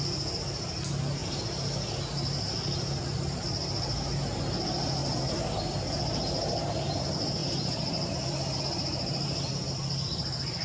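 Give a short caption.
Forest insects in a steady chorus, a high-pitched pulsing drone, over a low hum.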